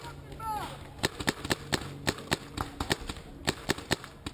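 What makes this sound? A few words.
paintball marker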